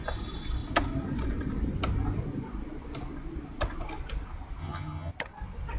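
Computer keyboard keys pressed slowly one at a time, sparse separate clicks about once a second, over a low steady background noise.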